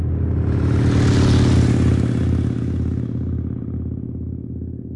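Harley-Davidson V-twin motorcycle engine, starting abruptly and swelling to its loudest about two seconds in. It then slowly fades, settling into an uneven low throb.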